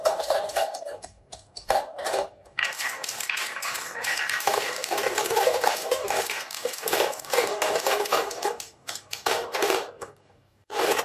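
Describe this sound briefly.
Marbles rolling and clattering down a wooden zigzag marble run, clicking against its wooden baffles.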